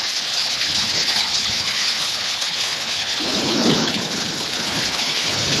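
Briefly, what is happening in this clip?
Heavy rain falling steadily on the ground and on roofs.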